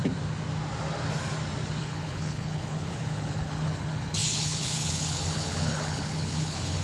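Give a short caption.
Scania OmniLink CK94UB city bus under way, heard from inside the cabin: its 9-litre diesel engine runs with a steady low hum over tyre noise on a wet road.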